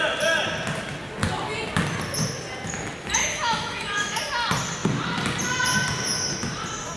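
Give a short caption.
A basketball bouncing on a hardwood gym floor during play, with players' and spectators' voices echoing in a large gym. A referee's whistle blows three short, sharp blasts.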